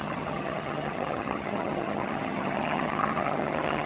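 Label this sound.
helicopter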